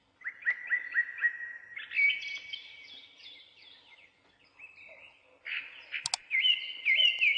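Birds singing in phrases of short repeated chirping notes, starting about half a second in. Two sharp clicks come near the end.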